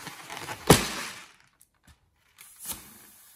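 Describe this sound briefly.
Hands handling and rubbing filled rubber balloons and cutting into one with scissors.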